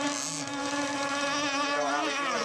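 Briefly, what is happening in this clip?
Several gas-engined radio-controlled racing catamarans running flat out together, their high engine whines overlapping and wavering in pitch as the boats pass and turn around the buoys.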